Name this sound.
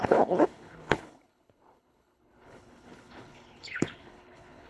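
budgerigar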